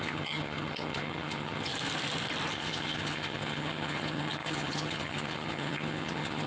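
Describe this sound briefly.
Shredded-potato hash brown batter frying in hot oil in a pan, a steady sizzle.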